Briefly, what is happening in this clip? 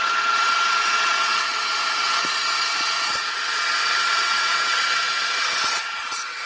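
Sharp VC-M530 VHS recorder rewinding a cassette with its mechanism exposed: the reel motor and spinning tape reels give a steady whine. Its pitches drift slowly as the tape winds across, one falling and one rising.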